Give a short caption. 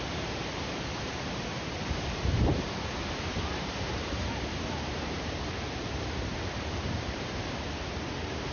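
Wide multi-tiered waterfall in heavy flow, water pouring over a rock ledge with a steady rush.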